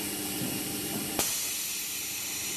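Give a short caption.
Automatic extrusion blow molding machine running.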